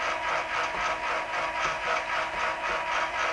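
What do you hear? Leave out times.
Camera rotor motor turning the pole-mounted security cameras.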